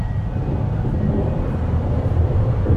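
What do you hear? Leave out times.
JR Hokkaido 733-series electric train running between stations, heard from inside motor car MoHa 733-1002.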